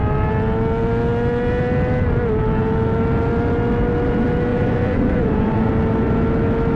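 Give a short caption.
Inline-four 600-class sport bike engine running hard at highway speed under heavy wind noise. Its note climbs steadily.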